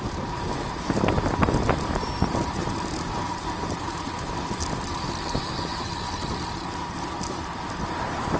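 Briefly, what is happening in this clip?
Steady rush of wind on the microphone and road noise from a road bike ridden at race speed, with a faint steady whine and a few brief knocks.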